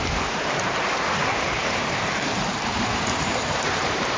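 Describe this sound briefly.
Steady rain falling on wet concrete and ground.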